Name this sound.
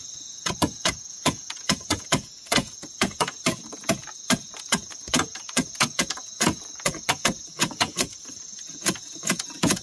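knocks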